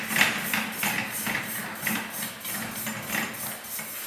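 Gloved hands rubbing and turning the metal barrel of a diamond core drill bit as it is screwed onto the drill motor's spindle: a rhythmic series of soft brushing strokes, about two to three a second, weakening toward the end.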